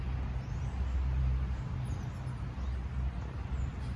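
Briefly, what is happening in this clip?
Steady low rumble of road traffic with no single vehicle standing out, and a few faint bird chirps above it.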